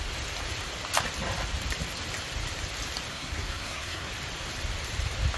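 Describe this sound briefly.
Steady rain falling, pattering on the surroundings.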